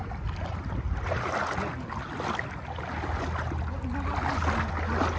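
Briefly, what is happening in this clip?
Shallow rocky creek running, with irregular splashing of legs wading through the water.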